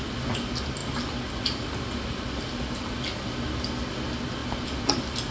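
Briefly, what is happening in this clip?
Metal cutlery clicking and scraping against a bowl while someone eats.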